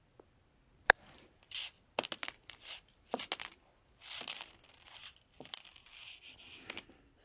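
Small toy figurine handled and scraped across a black sheet: a sharp click about half a second in, then a run of scratchy rustles and taps that stops near the end.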